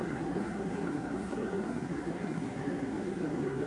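Steady distant drone of aircraft engines under the hiss of an old film soundtrack.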